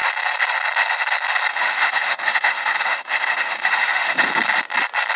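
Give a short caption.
Steady radio static hiss from an analog FPV video link's audio, played through the ground monitor's speaker.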